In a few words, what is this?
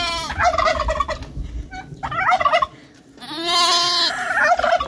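sheep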